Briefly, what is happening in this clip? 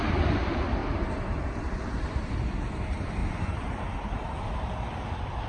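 Jet engine noise from a Boeing 777-300ER's GE90 engines on its landing rollout.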